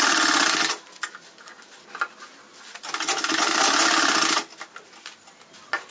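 Sewing machine stitching a seam in two short runs: the first stops about a second in, and after a pause a second run lasts about a second and a half.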